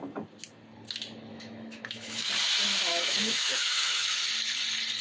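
Hot tadka, oil tempered with mustard seeds and red chili powder, sizzling loudly as it is poured from a small ladle onto the kadhi. A few clicks come first, and the steady sizzle starts about two seconds in.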